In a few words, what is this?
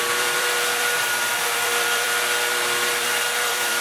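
CNC router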